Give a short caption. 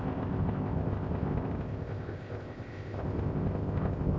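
A vehicle's engine running while riding a dirt track, mixed with wind rushing over the action camera's microphone.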